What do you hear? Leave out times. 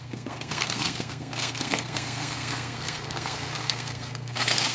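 Brown kraft packing paper crumpling and rustling as it is pulled out of a cardboard shipping box, with the box flaps scraping and a few sharp clicks.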